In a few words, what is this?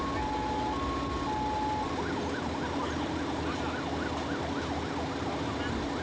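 siren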